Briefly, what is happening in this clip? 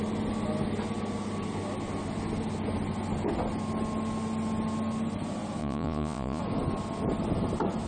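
Excavator engine running steadily, with a few sharp knocks.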